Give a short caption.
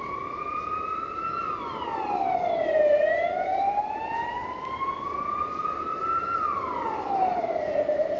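Emergency-vehicle siren wailing.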